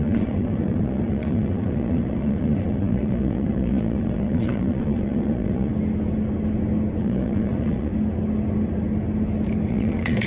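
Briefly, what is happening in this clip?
Steady electrical or appliance hum in a quiet room.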